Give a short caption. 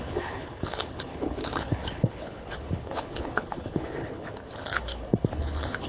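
Small knife blade cutting and scraping into the wooden body of a hand-made ground-dove call, carving the whistle's door opening: faint irregular scrapes and small sharp clicks of wood being cut.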